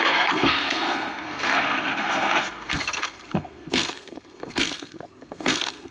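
Dry driftwood being broken up and chopped with a hatchet: a stretch of crackling and splintering wood, then five sharp wooden cracks about a second apart.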